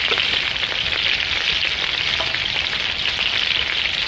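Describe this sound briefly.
Steak frying in hot oil on a Petromax fs56 griddle over a campfire: a steady sizzle with fine crackles of spitting oil.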